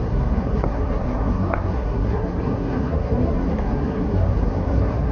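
Town noise heard from high above: a steady rumble of traffic, with a couple of faint ticks and a brief thin tone about a second in. It cuts off just before the end.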